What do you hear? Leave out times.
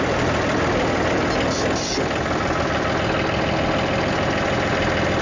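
Compact tractor engine running steadily while the tractor drives over a gravel track.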